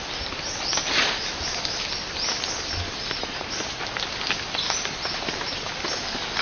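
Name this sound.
forest ambience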